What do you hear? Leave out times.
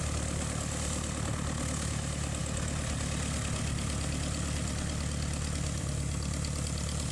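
Robin DR400 light aircraft's piston engine running at low taxi power, propeller turning, a steady low hum.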